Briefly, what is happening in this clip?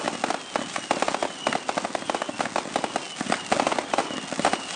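Fireworks cakes and shells firing in a dense finale barrage: a continuous mass of rapid bangs and crackling.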